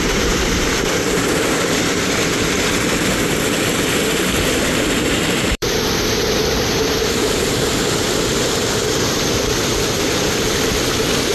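Shallow rain-fed runoff rushing over flat stone slabs and spilling down low rock ledges in small cascades: a steady rush of water, broken by a momentary gap about five and a half seconds in.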